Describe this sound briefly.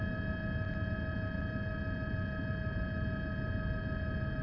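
Steady mechanical drone: a low rumble under several constant whining tones, unchanging throughout.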